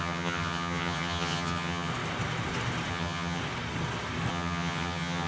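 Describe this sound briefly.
A long freight train of bulk powder tank wagons rolling past: a steady rumble of wheels on rails.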